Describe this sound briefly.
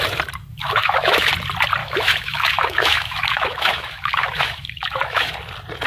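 Shallow stream water splashed and sloshed by a hand in a run of irregular bursts.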